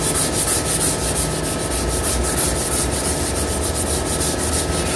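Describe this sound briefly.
Hand sanding with 120-grit sandpaper on a pickup tailgate's bare repair patch: a steady scratchy rubbing as the paper is worked back and forth, scuffing the surface so body filler will grip.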